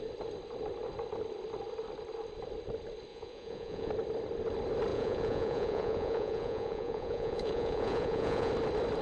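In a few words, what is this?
rain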